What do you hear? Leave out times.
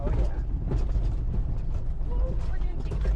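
Cabin noise inside a diesel Jeep driving over a desert dirt trail: a steady, heavy low rumble of engine and tyres, with many small knocks and rattles from the body and interior.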